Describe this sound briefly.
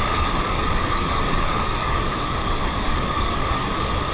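Whitewater of a Ganges rapid churning around an inflatable raft: a steady rushing hiss of water with no breaks or distinct splashes.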